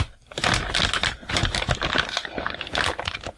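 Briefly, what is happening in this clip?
A hobby knife slitting packing tape on a plastic shipping bag, the bag crinkling, heard as an irregular run of sharp clicks and short rustles.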